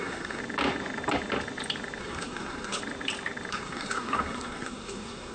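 Water poured from a plastic measuring jug into the plastic water tray of an electric table grill, a faint pouring with scattered small ticks. One sharp knock about a second in is the loudest sound, followed by a few lighter clicks.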